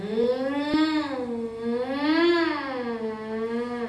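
A long, unbroken, wordless wail that sounds like a single voice. Its pitch rises and falls slowly in two swells, like a siren. A short sharp click cuts in about a second in.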